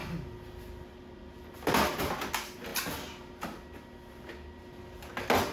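Several sharp knocks and clunks from a welding helmet and gear being handled over a thin sheet-steel box: a strong knock about one and a half seconds in, a few lighter ones after it, and a quick pair near the end.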